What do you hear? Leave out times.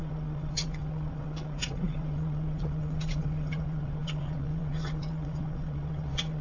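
Eating sounds of fish soup and wheat swallow eaten by hand.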